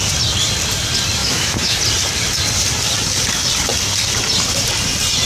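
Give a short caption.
A herd of pigs foraging in grass and plastic litter: many small scattered rustles and clicks from rooting and feeding over a steady hiss.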